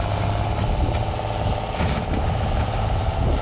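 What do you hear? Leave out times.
Engines running steadily: a pickup truck idling close by while a front-loader tractor pushes off through snow drifts.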